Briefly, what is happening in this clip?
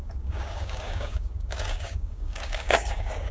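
Close-miked crackling of a plastic salt packet and salt sprinkled onto the cut face of a half watermelon.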